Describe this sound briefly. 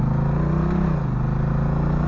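Honda Rebel 1100's parallel-twin engine pulling with rising pitch under wind rumble.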